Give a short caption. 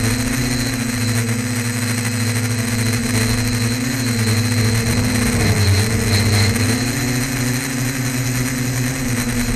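A tricopter's electric motors and propellers buzzing steadily, heard close up from the aircraft's own onboard camera.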